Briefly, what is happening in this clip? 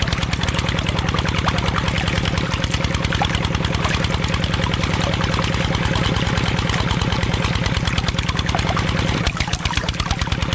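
Small motor of a miniature DIY water pump running steadily, with a fast, even buzz and a low hum while it pumps water.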